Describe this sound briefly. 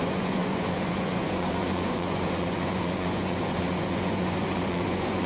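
Cessna 150's Continental O-200 four-cylinder engine and propeller droning steadily in flight, heard from inside the cabin.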